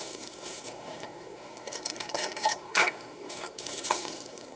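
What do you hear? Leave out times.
Thin plastic bags crinkling and rustling as they are handled and twisted, full of sharp crackles.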